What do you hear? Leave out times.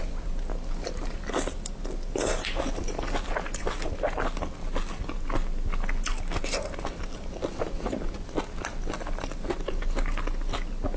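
Close-up eating of whole raw shrimp in marinade: biting, chewing and crunching of the shells, with many small wet clicks.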